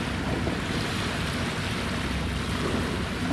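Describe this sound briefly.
Water lapping and wind buffeting the microphone over a low steady hum from a passing naval escort ship's engines.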